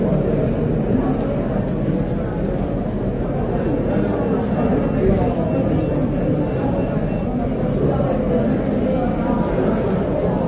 Airport Terminal Boarding Area Departure Lounge Ambience, 5.1 sound
passenger, field-recording, airplane, trip, airport, jet, traveler, transport, tourist, environment, hall, international, travel, journey, aircraft, person, departure, vacation, ambience, plane, terminal, train, tourism, ambient, binaural, baggage, indoor, speech, arrival, record